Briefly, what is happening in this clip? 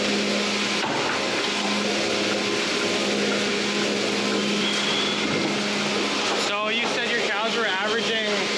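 Milking parlour machinery running: a loud, steady mechanical hum with a low drone throughout.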